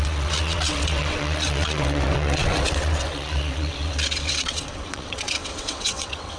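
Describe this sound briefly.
Small knife slicing a hand-held onion, making many short sharp clicks as the blade cuts through and the slices drop into a metal pot.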